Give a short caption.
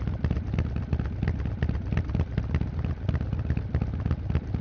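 Harley-Davidson Forty-Eight's 1200 cc air-cooled V-twin running through a Vance & Hines exhaust, a steady rapid train of deep exhaust pulses with no marked revving.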